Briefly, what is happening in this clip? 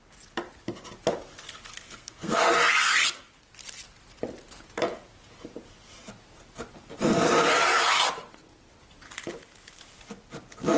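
Wooden molding plane cutting a profile in a wooden board.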